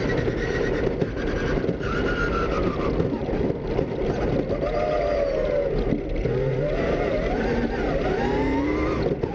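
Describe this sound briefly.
Rally car engine heard from inside the cockpit at stage pace, its pitch rising and falling repeatedly as it revs up and drops through gear changes, over a steady rumble of tyres on gravel, with occasional sharp knocks.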